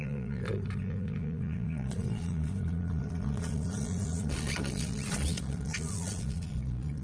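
A steady low mechanical hum, with a few sharp clicks and short hisses about halfway through.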